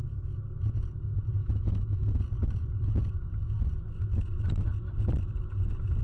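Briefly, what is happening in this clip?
Toyota Corolla XRS's 1.8-litre four-cylinder engine running with road noise, heard from inside the cabin as a steady low rumble.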